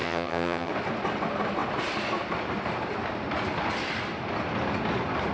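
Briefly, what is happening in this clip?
Narrow-gauge steam locomotive working slowly.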